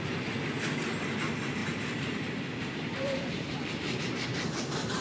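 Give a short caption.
A train running along the tracks, its wheels clattering rhythmically over the rail joints.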